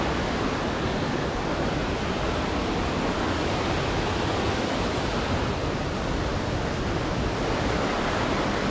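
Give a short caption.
Steady rushing noise of fast-flowing water, an even roar that does not change.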